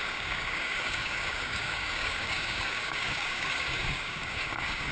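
Shallow river water rushing over cobbles close to the microphone, a steady hiss, with two sharp knocks, the louder one near the end.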